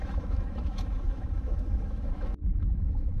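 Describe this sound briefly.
Wind buffeting the microphone, a steady low rumble with a few faint ticks.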